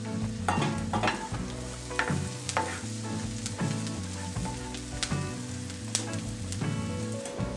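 Diced onion sizzling in hot oil in a nonstick frying pan, stirred with a spatula that scrapes and taps against the pan a number of times.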